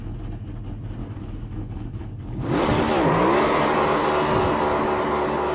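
Race car engine running with a steady rumble, then about three seconds in revving hard and loud with a spinning-tire burnout noise.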